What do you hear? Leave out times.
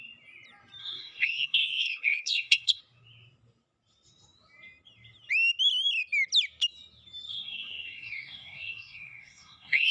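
Oriental magpie-robin (kacer) singing loudly in repeated phrases of sharp, rising and falling whistled notes, with a short pause between phrases.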